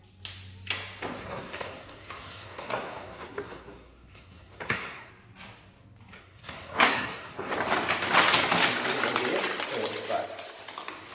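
Sheets of paper rustling and being scrunched by hand: short separate crinkles at first, then a longer, denser spell of crumpling near the end.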